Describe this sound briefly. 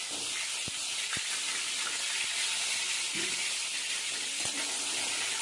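Whole pointed gourds (potol) sizzling in hot mustard oil in a kadai: a steady hiss of frying, with a few light knocks as more gourds go into the pan and a spatula turns them.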